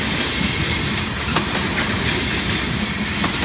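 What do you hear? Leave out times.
Tank cars of a long Union Pacific oil train rolling past: a steady rumble of steel wheels on rail with a regular clickety-clack as the wheels cross rail joints.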